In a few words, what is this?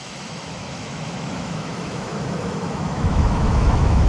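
concrete pump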